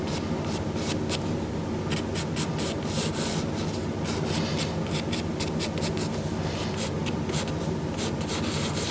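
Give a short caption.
Pencil sketching on drawing paper: faint, irregular scratching and rubbing strokes, over a steady low hum.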